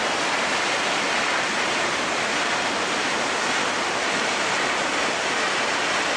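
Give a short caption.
Tiered mountain waterfall.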